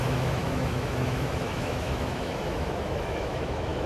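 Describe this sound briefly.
Taiwan Railways TEMU1000 Taroko tilting electric train passing close by.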